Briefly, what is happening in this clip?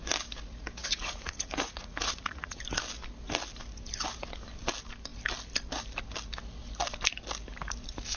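Close-miked biting and chewing of soft, powdery ice coated in matcha powder: dense, rapid crunching crackles that keep going throughout.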